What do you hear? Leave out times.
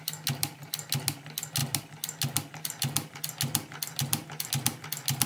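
Restored BUSM A1 leather sewing machine running steadily, its mechanism clattering in a fast, even rhythm of clicks over a steady low hum.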